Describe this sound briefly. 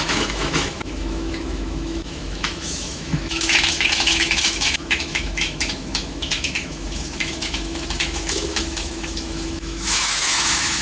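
Cooking sounds at a gas stove: scattered clicks and clinks of utensils and pans over a steady low hum.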